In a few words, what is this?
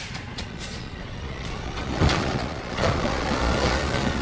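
garbage truck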